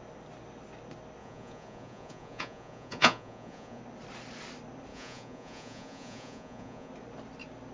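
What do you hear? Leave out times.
A few sharp taps of a kitchen knife and fish fillets on a wooden cutting board.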